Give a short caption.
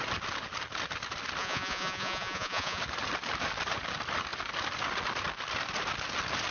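Wind rushing and buffeting on the microphone of a motorcycle riding at road speed, a steady loud roar of air noise.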